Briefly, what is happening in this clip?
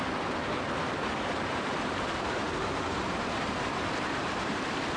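A small high-mountain stream running: a loud, steady rush of water.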